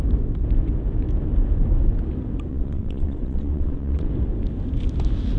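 Wind buffeting the microphone: a loud, gusting low rumble, with a few faint clicks.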